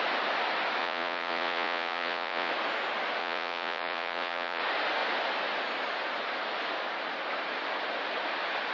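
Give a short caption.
Ocean surf washing steadily, an even hiss with no separate wave breaks standing out.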